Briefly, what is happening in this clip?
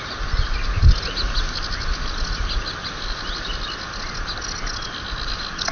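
Small birds chirping and twittering over a steady hiss.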